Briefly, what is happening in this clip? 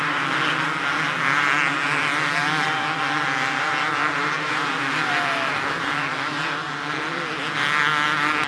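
Several two-stroke motocross bikes racing, their engines revving up and down with a buzzing, wavering pitch.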